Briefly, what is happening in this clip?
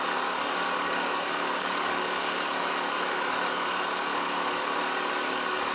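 Motorboat engine running steadily while under way.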